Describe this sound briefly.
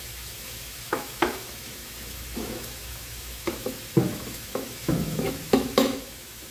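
Chopped onion going into hot oil and browning garlic in a large aluminium pot.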